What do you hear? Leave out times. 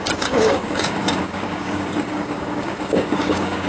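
A few light clicks and knocks of objects being picked up and handled on a shelf.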